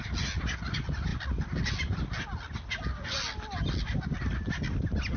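A flock of gulls calling over and over with short, harsh, overlapping cries while they swarm for food, over a steady low rumble of wind on the microphone.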